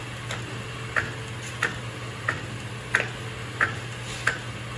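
Epson P405 DTF printer printing on roll film, its print head carriage shuttling back and forth with a sharp click about every two-thirds of a second over a steady low hum.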